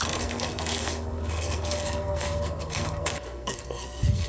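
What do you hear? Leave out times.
Plastic cling film crinkling and crackling in irregular sharp rustles as it is pulled and stretched over a glass mixing bowl.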